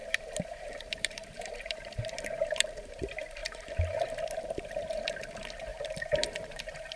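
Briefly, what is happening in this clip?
Water heard from underwater: a steady muffled wash with many scattered sharp clicks and crackles, and a few low thumps.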